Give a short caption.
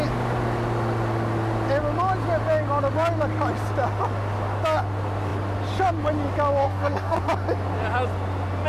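The Ariel Atom 3.5's supercharged 2.0-litre Honda K20 four-cylinder accelerating hard.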